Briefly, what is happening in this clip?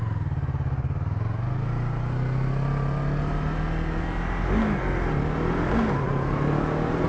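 Yamaha MT-03's parallel-twin engine accelerating through the gears under wind rush, its pitch climbing in repeated rises.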